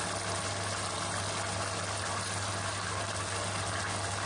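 Thick curry gravy simmering in a nonstick pot, bubbling and sputtering steadily while a spoon slowly stirs it over boiled eggs. A steady low hum runs underneath.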